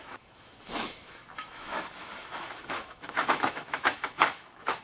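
A flat steel strip scraping and clicking against the sheet-metal edge of a garage door panel as it is pushed in under the lip and shifted to line up with the bolt holes, with a quicker run of small metal knocks in the last couple of seconds.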